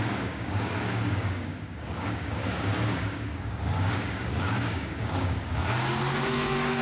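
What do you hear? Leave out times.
Monster truck engine revving up and down repeatedly.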